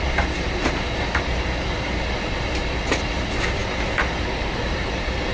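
Steady radio static hiss broken by irregular sharp crackling clicks, the loudest about four seconds in. The crackle is the interference from a leaky capacitor arcing as it breaks down under the checker's test voltage.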